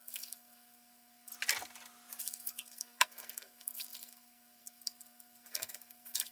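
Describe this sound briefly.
Water poured from a plastic measuring jug into an empty saucepan, heard as a series of short splashes.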